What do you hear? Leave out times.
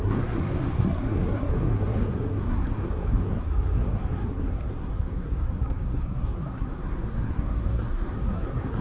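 Motorcycle riding along, its engine running under heavy wind noise on the microphone.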